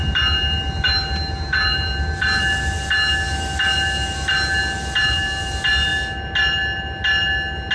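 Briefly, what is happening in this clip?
MPI MP36PH-3C diesel locomotive idling close by with a steady low drone.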